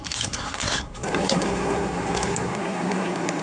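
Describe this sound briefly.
Cabbage okonomiyaki batter sizzling quietly in a nonstick frying pan, with a few light clicks and taps from a spatula.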